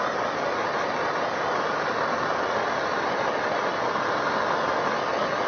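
Hand-held gas torch burning with a steady hissing flame, warming a cold, stiff rubber pulse tube to soften it.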